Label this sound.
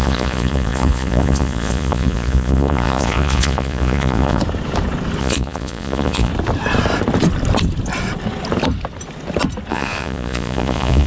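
boat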